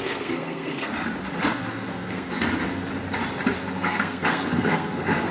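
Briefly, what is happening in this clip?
SANY SY225 crawler excavator's diesel engine running under load as it digs broken rock.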